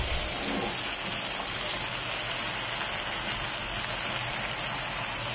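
Chicken pieces with onion and curry spices sizzling in hot oil in a pot, a steady hiss. A dull knock right at the start as the spatula works the pot.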